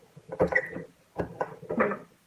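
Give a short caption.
Eating sounds.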